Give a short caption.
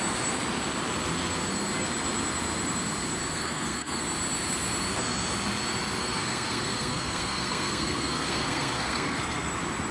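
Steady road-traffic noise.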